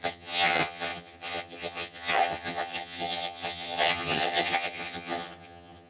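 Wrapper of a 2013-14 Panini Select hockey card pack crinkling and tearing as it is opened by hand, in a run of sharp crackles that dies down near the end.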